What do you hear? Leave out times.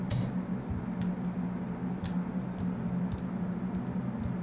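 Casino chips clicking as they are set down one at a time on the table and on each other while the chips are counted out into rows. The clicks come singly.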